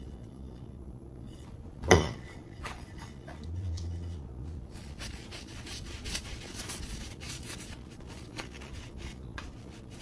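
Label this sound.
gas torch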